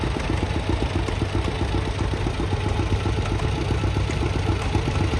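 Vintage tractor engine running with a quick, even beat of firing pulses. The sound cuts off abruptly near the end.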